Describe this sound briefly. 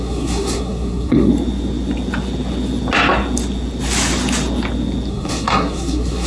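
A few faint, short knocks of small glass bottles being picked up off and set against a table top.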